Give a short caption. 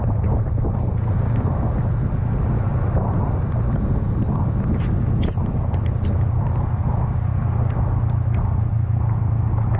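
Honda Rebel 500's parallel-twin engine running at a steady cruising speed, a constant low drone under wind rush and the hiss of tyres on a wet road. Scattered small ticks of rain hitting the camera.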